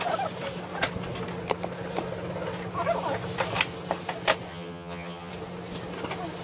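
Sharp plastic clicks and knocks from HP ink cartridges being seated in an ink refiller unit and its pump being pressed down, about five clicks spread through, over a steady low hum.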